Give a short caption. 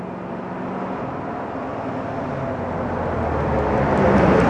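2003 Ford F250's 5.4L V8 through a Gibson Dual Extreme dual exhaust, driving past.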